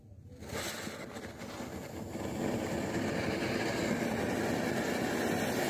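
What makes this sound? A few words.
fountain firework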